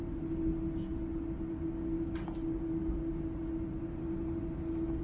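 Cabin sound of a Boeing 787-10 taxiing with its GEnx-1B turbofans at idle: a steady hum over a low rumble. Two light clicks, one about two seconds in and one near the end.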